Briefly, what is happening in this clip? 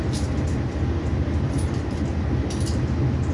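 Steady low rumble of a Railjet passenger train running at speed, heard from inside the coach, with scattered faint high ticks.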